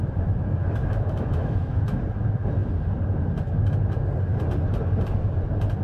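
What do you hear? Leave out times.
Passenger train running on the rails, heard from aboard: a steady low rumble from the wheels and track, with frequent light clicks and rattles.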